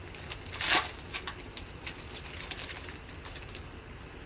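Football trading cards being slid out of a torn foil pack and handled: a short rustle about a second in, then light clicks and taps as the stiff cards knock together.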